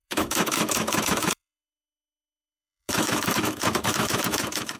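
Typewriter keys clattering in two quick runs, about eight strikes a second, as a title types itself out letter by letter. The first run lasts just over a second; after a pause, a second run lasts about two seconds.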